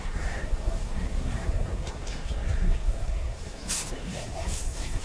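Outdoor background of faint bird chirps over a low steady rumble, with a brief scratchy sound about four seconds in.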